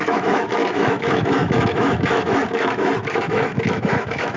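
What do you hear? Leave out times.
An iron rod rubbed rapidly back and forth against a rusty iron stake driven into the sand, making a steady rasping scrape with a ringing, squeaky tone. This is the noise used to drive sea worms (sasing) out of the sand so they need not be dug up.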